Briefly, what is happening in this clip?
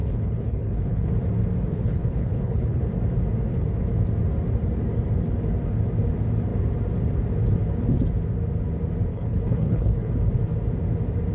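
Car driving along a road, heard from inside the cabin: a steady low rumble of road and running noise.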